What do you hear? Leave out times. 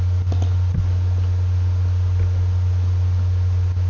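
Scattered computer mouse clicks, a dozen or so at irregular intervals, over a steady low hum.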